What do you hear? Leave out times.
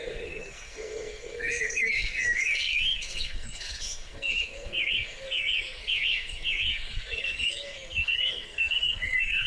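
Small songbirds singing: repeated quick runs of high chirps and trills.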